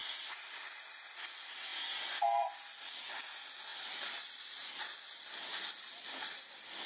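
Miniature steam locomotive pulling away, a steady loud hiss of escaping steam around its cylinders and wheels, with faint puffs coming through in the second half. A brief high tone sounds about two seconds in.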